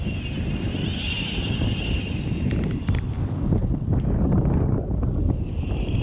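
Strong wind buffeting the microphone on an open surf beach, a steady heavy rumble. A high-pitched hiss rises over it twice, for a couple of seconds about half a second in and again near the end.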